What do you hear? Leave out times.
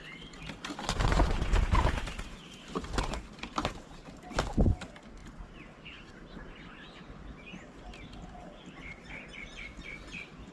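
Dove wings flapping as birds land and take off at a feeding table.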